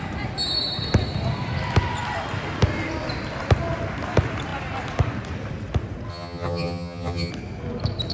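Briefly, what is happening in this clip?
A basketball being dribbled on an indoor court, its bounces sounding as scattered sharp knocks, under indistinct voices and shouts from players and spectators.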